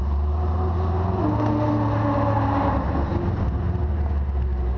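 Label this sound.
car engine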